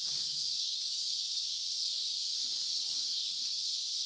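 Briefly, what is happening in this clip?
A steady chorus of insects, a dense, high, unbroken buzz. A few faint knocks sound now and then.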